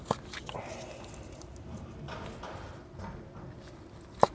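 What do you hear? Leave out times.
Plastic ignition coil wiring connectors on a VW 1.8T engine being pressed and pulled off by hand, giving scattered light clicks and handling rattles.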